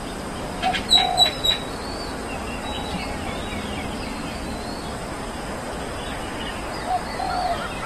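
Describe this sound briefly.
Several birds calling and chirping together.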